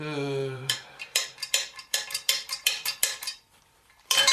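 Quick light metal-on-metal tapping, about five or six strikes a second for two and a half seconds, as a gear is worked onto the South Bend Heavy 10 lathe's gearbox shaft, where it sticks and will not slide up. A short low hum comes before the taps, and a single louder clank comes near the end.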